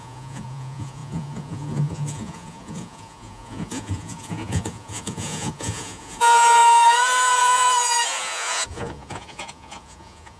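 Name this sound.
router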